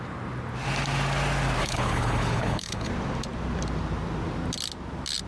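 Hand ratchet tightening the mounting bolts of a new window regulator, its pawl clicking in about five short bursts on the back-swings, over a low steady hum.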